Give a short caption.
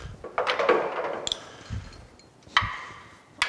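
Metal clanking and knocking as a heavy metal casting and its gear are worked into place by hand on a boring mill table.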